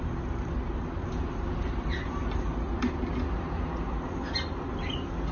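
Days-old cockatiel chicks giving a few faint, short cheeps over a steady low hum, with one sharp tap about two and a half seconds in.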